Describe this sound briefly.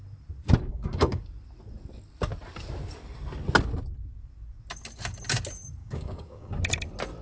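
Renault Kangoo van's doors and fittings being handled: a long series of separate thumps, clunks and latch clicks as doors are opened and shut.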